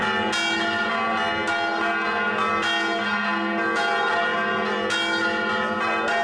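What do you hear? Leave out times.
Several church bells pealing together, with many overlapping strikes ringing on without a break. This is a festive peal for the procession leaving the church.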